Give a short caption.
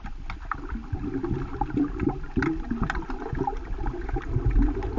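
Muffled underwater sound picked up by a camera below the surface.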